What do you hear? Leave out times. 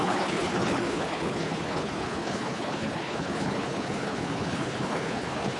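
Steady, even noise of street traffic, with a faint engine hum underneath.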